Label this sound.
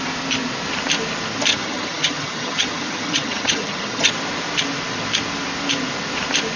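clock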